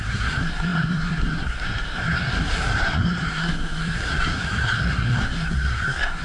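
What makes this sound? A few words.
wind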